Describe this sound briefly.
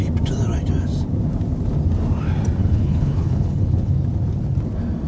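Car cabin noise: the steady low rumble of the engine and tyres as the car drives along a narrow lane.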